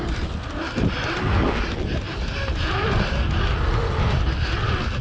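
Wheels rolling fast over an asphalt pumptrack, with a steady low rumble and wind buffeting the moving camera's microphone.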